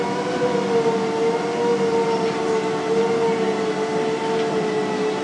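A steady droning hum whose main tone sinks slightly in pitch over a few seconds.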